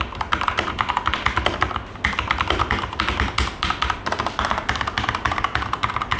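Fast typing on a plastic-bodied 61-key mechanical keyboard with red linear switches (Armaggeddon MKA-1C Neo): a continuous, irregular clatter of keystrokes, not so loud.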